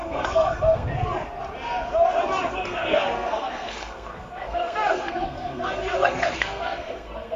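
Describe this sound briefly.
Several people on and around a football pitch shouting and talking over one another just after a goal, with scattered sharp clicks.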